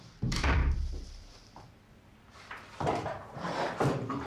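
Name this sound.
door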